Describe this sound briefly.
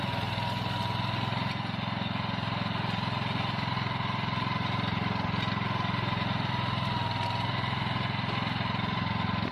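Walk-behind flail mower running steadily while its flail shaft chops grass. The engine's hum carries a steady high whine on top.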